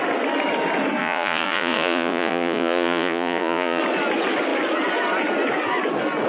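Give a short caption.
A crowd of many voices calling out and cheering over a steady drone from an aeroplane engine.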